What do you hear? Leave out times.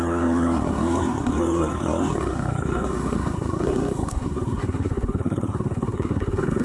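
KTM 450 XCF dirt bike's single-cylinder four-stroke engine running under way, the revs rising and falling with the throttle.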